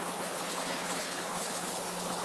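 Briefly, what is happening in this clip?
High-pressure wash wand spraying water onto a car's hood, rinsing a freshly coated panel.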